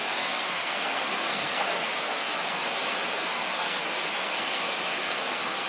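Shallow stream running over a small rocky cascade: a steady, even rush of water.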